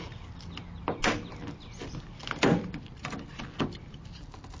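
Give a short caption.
Chrome Ram tailgate emblem being pried off by hand: a series of sharp clicks and cracks as its clips snap and the chrome face breaks away from its backing plate.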